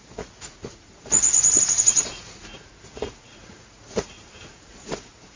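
Soft, scattered swishes of a cotton-fabric tinder bundle being swung by hand to aerate a smouldering ember. About a second in, a bird gives a rapid high trill of about ten notes lasting just under a second, the loudest sound.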